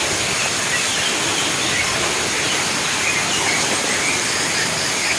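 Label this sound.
outdoor ambience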